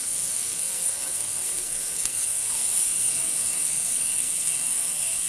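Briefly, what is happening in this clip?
Shredded Bombay duck (loitta) fish frying with a steady sizzle in a black kadai while a steel spatula stirs and scrapes against the pan in repeated strokes.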